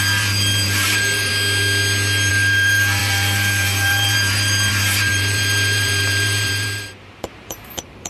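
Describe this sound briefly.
Table saw running with a steady hum and whine while crosscutting small wooden blocks on a sled.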